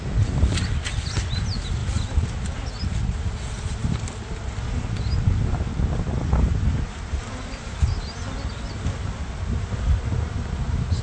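Honeybees buzzing in the air around two hive entrances, the colony calming after being disturbed, over a low rumble.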